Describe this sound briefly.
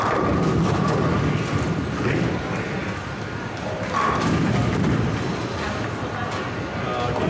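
Bowling alley noise.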